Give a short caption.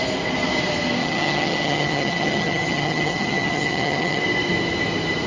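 London Overground electric multiple unit pulling into an enclosed underground platform, its traction motors whining in a slowly falling pitch as it brakes, over a dense bed of wheel and rail noise. A steady high tone runs underneath.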